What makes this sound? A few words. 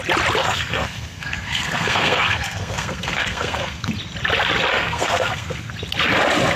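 water lapping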